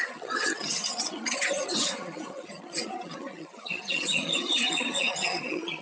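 Thin plastic craft wire rustling and clicking as it is braided and pulled tight, with a quick run of high chirps about four seconds in.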